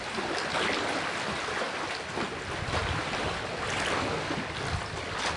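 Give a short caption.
Small lake waves lapping at the shore in irregular washes.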